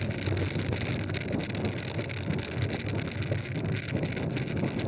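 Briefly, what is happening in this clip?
Mountain bike rolling fast on a gravel road: steady tyre noise over the gravel, with a few small clicks and wind on the microphone.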